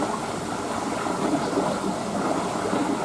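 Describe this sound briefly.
Water running steadily in the pool, a constant rushing with small surges.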